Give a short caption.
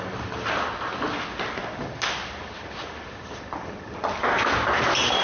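Table tennis ball clicking off bats and table in a doubles rally.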